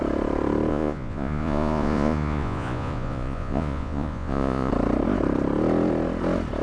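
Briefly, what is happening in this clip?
2022 Yamaha YZ450F dirt bike's 450 cc single-cylinder four-stroke engine running under constant throttle changes, revving up and dropping back again and again while being ridden. Knocks and clatter come through over the bumps.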